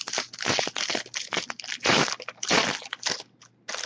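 Foil trading-card pack wrapper being torn open and crinkled by hand: a rapid run of crackling rustles, with two louder bursts a little past halfway.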